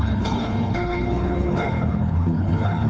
devinska nova ves, vinobranie
atmosphere at the wine harvesting feast in devinska nova ves